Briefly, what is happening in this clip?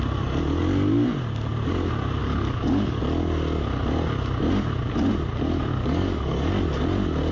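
KTM 350 XC-F dirt bike's single-cylinder four-stroke engine running hard on a trail ride, its pitch rising and falling over and over with the throttle.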